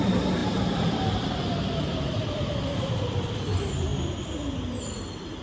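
Vienna U6 train braking into the station: its electric drive whine falls steadily in pitch as it slows, over a wheel rumble that fades. A sudden louder noise comes at the very end.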